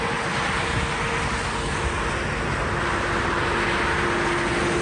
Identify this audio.
Sound effects > Vehicles
Sun Dec 21 2025 (15)
car, highway, road